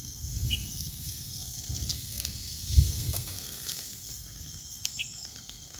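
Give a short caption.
Handling noise on a phone microphone as it is pushed through a leafy bush: low rumble and leaf rustle.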